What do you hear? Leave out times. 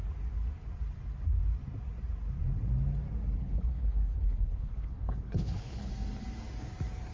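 Low, steady rumble inside a car's cabin as it moves slowly along a flooded road, with a few dull thumps.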